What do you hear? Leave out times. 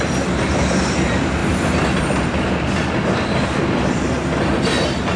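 A freight train's covered hopper cars rolling across a steel girder bridge: a steady, loud rumble with the clatter of wheels over the rails and a few faint high wheel squeals.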